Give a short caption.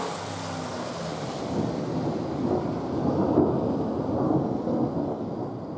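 A car passes.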